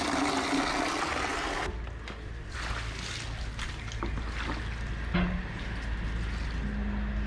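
Water running from a tap into a plastic bucket, cut off suddenly about one and a half seconds in. Afterwards a low rumble with a few light knocks and clatters as the bucket is handled.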